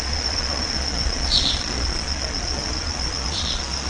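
Steady high-pitched insect chorus, with a short chirp twice, over a low rumble.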